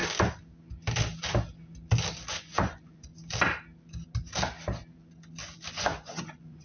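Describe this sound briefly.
Chef's knife dicing an onion on a bamboo cutting board.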